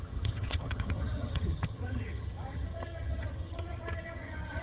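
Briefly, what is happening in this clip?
Steady high-pitched insect drone.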